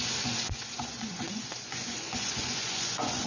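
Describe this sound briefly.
Minced garlic sizzling in hot oil with popped mustard and cumin seeds in a nonstick frying pan, the tempering for daal, stirred with a wooden spoon.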